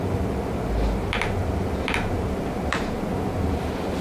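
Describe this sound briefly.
Keystrokes on a mechanical keyboard with lubed Boba U4T tactile switches, POM Jelly keycaps and an aluminum plate.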